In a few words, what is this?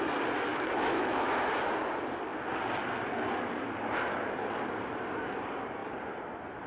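jet aircraft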